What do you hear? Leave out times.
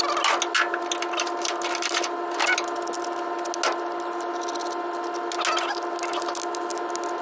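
Scattered clicks and knocks of metal and plastic kayak-rack parts and hardware being handled and set down on a truck bed, over a steady hum.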